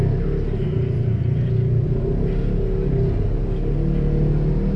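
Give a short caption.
Polaris RZR side-by-side engine running at trail speed over rough, rooty ground, its pitch rising and falling a little with the throttle.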